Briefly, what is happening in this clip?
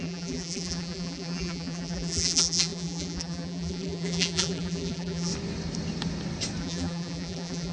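Steady drone inside an airliner cabin: constant engine and air noise with a low hum, and a few short clicks and rattles over it.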